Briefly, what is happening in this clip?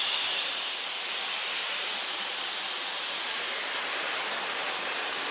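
Steady, loud hiss of steam escaping from the standing steam locomotive 60163 Tornado, an LNER Peppercorn A1 Pacific.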